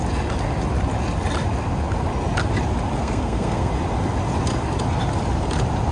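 Steady road and engine rumble of a vehicle on the move towing an RV trailer, with a few faint light ticks now and then.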